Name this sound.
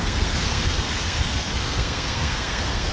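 wind noise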